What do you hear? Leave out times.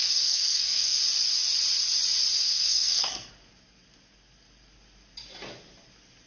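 Aluminium pressure cooker letting off steam through its weighted vent: a steady high hiss with a whistling tone, the cooker's 'whistle', one of several counted while tenderising mutton.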